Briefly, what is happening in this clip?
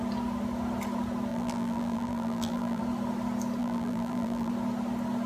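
A steady low mechanical hum, even throughout.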